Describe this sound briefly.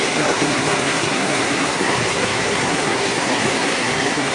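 Steady, loud rush of a swollen waterfall, muddy floodwater churning and pouring over rocks, running high after the reservoir overflowed.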